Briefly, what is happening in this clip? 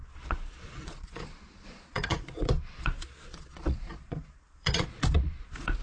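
Irregular metallic clicks and clinks of a ratchet working a crankshaft installer tool, drawing the crankshaft into a Honda AF05 scooter engine case half.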